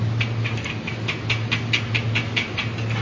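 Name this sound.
charcoal briquette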